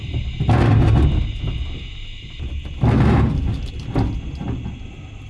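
Electrical cable being pulled and handled in a solar power-system wiring enclosure: two loud scraping, dragging pulls, about half a second in and about two and a half seconds in, then a smaller knock. A steady high whine runs underneath.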